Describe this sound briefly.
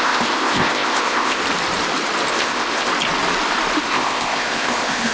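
Shallow creek rushing over rocks: a steady wash of running water, with a few faint ticks.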